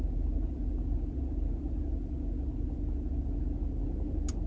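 Steady low rumble of a car's cabin, with a single sharp click about four and a half seconds in.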